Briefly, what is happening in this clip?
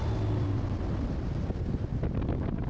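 Bass boat outboard motor running at speed, with heavy wind buffeting the microphone.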